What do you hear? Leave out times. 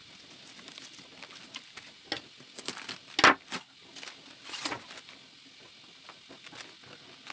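Knife crunching into the core of a raw white cabbage and its crisp leaves cracking as they are pried loose: a string of sharp snaps.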